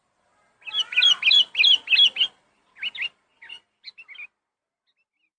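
Sooty-headed bulbul (kutilang) calling loud and sharp: a quick string of about eight clear whistled notes, then a few softer notes that stop well before the end. This is the call used as a lure (pikat) for the species.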